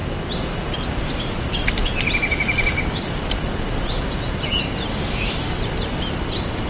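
Small birds singing: many short, separate chirps and a quick trill of about ten notes between one and a half and two and a half seconds in, over a steady low outdoor background rumble.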